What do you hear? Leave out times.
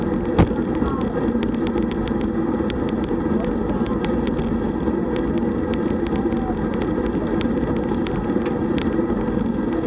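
Steady road and wind noise from a road bike rolling in a group ride.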